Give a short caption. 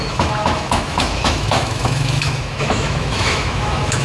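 Chinese cleaver chopping roast pork and char siu on a round wooden chopping block.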